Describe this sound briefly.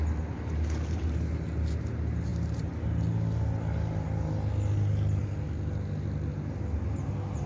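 Low, steady motor-like hum made of several held low pitches that drift slowly.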